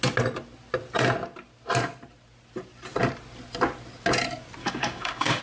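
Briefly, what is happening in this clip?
A series of sharp knocks and clunks from a Panasonic SD-BMS105T bread machine as its bread pan is set into place and the lid is handled and shut. About a dozen irregular hits.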